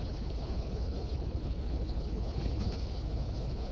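Fishing boat's engine running at idle, a steady low rumble with a fast, even pulse.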